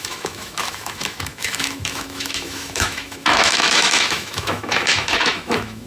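Tarot cards being handled and shuffled: light card clicks and rustles, with a louder shuffle burst of under a second about three seconds in.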